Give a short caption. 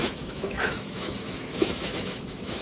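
Thin plastic bag crinkling and rustling as hands knead sliced chicken breast inside it with its marinade and potato starch.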